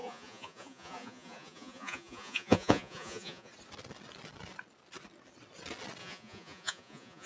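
Close-up eating sounds: bare fingers squishing and mixing rice with smoked pork and fermented soybean on a wooden plate, with soft chewing and mouth smacks. Two sharp clicks about two and a half seconds in are the loudest, with a smaller click near the end.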